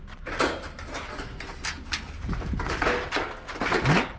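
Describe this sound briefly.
Scrap metal being handled: irregular knocks, clanks and scraping over a steady low rumble.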